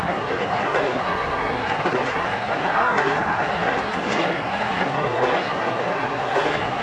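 Running noise inside a JR East 205 series electric train car at speed: a steady rumble of wheels on the rails, with faint rail-joint clicks.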